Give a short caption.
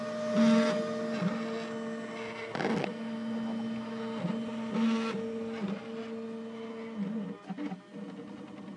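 Self-built Ultimaker-style 3D printer printing.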